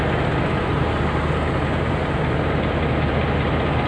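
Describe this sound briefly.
A diesel train engine idling below, a steady low drone with an even noisy hiss over it.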